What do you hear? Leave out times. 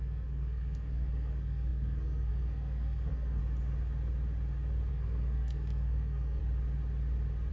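Semi truck's diesel engine idling steadily, heard inside the cab of a 2022 International as an even, low hum, with a couple of faint clicks.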